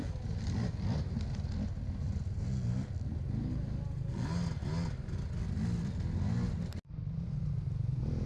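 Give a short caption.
Husqvarna two-stroke enduro motorcycle being ridden, its engine revving up and down with some clatter.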